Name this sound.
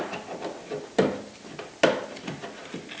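benchtop sander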